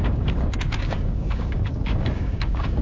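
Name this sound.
wind and footsteps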